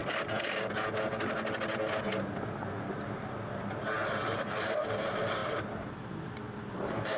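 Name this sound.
wood lathe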